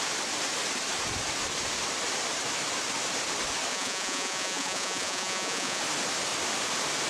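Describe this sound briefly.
Mountain waterfall cascading over rock ledges and splashing into a shallow pool: a steady, even rush of falling water.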